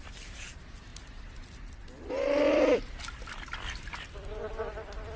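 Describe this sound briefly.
Flies buzzing.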